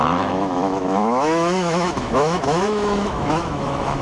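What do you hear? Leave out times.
Motocross dirt bike engine heard from on board, revving up and falling back again and again as the rider accelerates, shifts and rolls off around the track.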